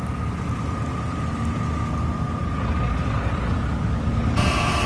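Steady low rumble of a boat's diesel engine idling at the dock, with a faint steady whine above it. A little before the end it changes suddenly to louder, fuller machinery noise with hiss.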